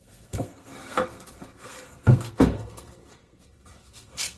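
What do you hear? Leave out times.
Steel frame rails being handled on a wooden workbench: about half a dozen separate knocks and clunks.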